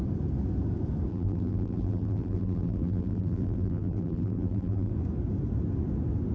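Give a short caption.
Boeing 787-9 takeoff roll and lift-off heard from inside the cabin: a steady, loud rumble of the GEnx-1B engines at takeoff power.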